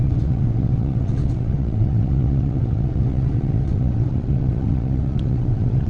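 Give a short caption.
A steady low hum runs throughout, with light clicks and taps of clear acrylic stamp blocks being handled and set down on a craft mat.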